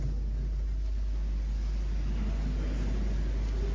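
Steady low hum with faint, irregular background noise above it; no speech.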